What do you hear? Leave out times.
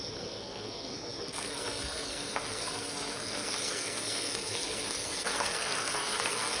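Flour-coated chicken deep-frying in hot oil in a pan.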